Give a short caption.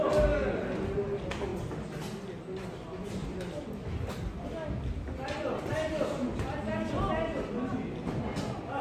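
Voices calling out and talking, echoing in a large hall, with scattered short thuds of gloved punches landing and boxers' feet on the ring canvas.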